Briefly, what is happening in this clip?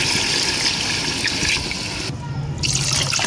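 Water pouring from a steel jug into an aluminium pot of chicken masala, splashing and trickling into the gravy. This is the stage where water is added for the pulao stock.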